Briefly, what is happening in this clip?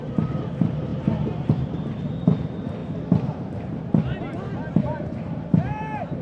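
Stadium sound at a sparsely attended football match.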